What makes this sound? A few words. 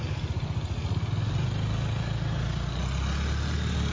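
traffic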